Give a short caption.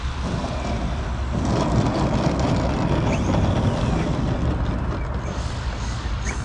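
Small RC aerobatic airplane landing and taxiing across grass.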